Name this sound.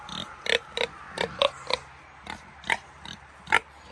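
pig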